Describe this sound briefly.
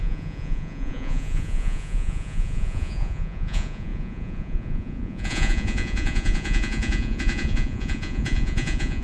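ER2 electric train running on the rails with a steady low rumble.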